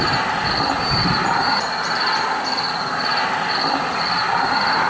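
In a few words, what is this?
field ambience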